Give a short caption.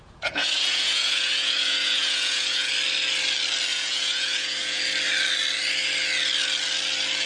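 Kärcher K4 Compact electric pressure washer running steadily, with the hiss of a snow foam lance spraying foam onto a car.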